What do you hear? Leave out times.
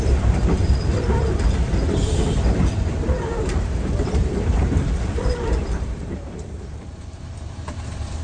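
Inside a coach: the diesel engine and road noise run as a loud, low rumble while the bus is under way.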